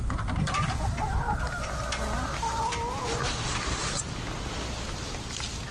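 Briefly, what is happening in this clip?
Laying hens clucking.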